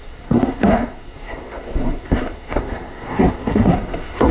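An air compressor being lifted out of its tall cardboard box: cardboard scraping and rustling, with several irregular dull knocks and bumps as the unit and box flaps hit each other.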